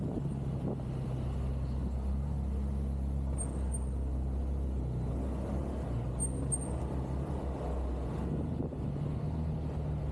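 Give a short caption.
Motorcycle engine running while riding, a low steady note that shifts up and down a few times as the throttle changes, over road and wind noise.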